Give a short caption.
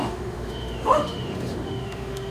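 A small dog barking in a string of short, high yips, about seven in all.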